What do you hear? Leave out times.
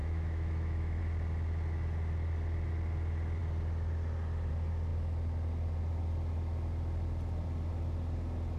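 Piper PA-28-151 Warrior's four-cylinder Lycoming engine and two-blade propeller droning steadily in cruise, heard from inside the cabin as a deep, even hum.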